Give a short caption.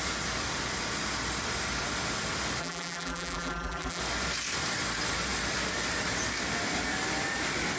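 Two-speed ventilation motor of a vapor degreaser's lip exhaust running, a steady rush of air drawn into the exhaust slot.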